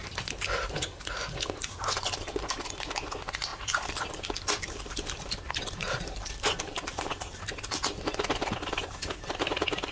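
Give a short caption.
Close-miked chewing and wet mouth sounds of a man eating rice and curry with his fingers. Irregular smacks and crisp clicks run throughout.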